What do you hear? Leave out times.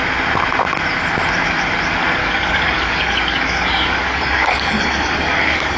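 Rotating bridge scraper of a circular sewage clarifier moving past.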